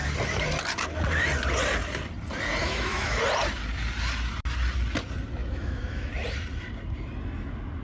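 Traxxas Sledge RC monster truck driving on concrete ramps: its brushless electric motor whines up and down in pitch as the throttle is worked, over a haze of tyre and chassis noise on concrete. Sharp knocks of the truck landing and hitting come in a quick cluster about half a second in and once more, loudly, about five seconds in.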